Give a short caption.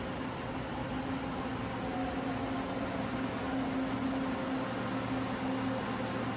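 Metro train pulling into a station platform: a steady motor hum over the rumble of its wheels, growing louder as it comes alongside.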